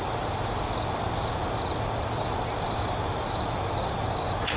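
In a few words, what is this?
floodlight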